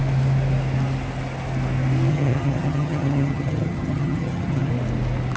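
Street ambience: a steady low engine-like hum under general traffic noise, with faint voices and a car driving past. A single sharp click about five seconds in.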